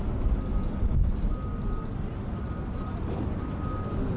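A vehicle's reversing alarm beeping, short high beeps repeating somewhat less than a second apart, over a steady low engine rumble.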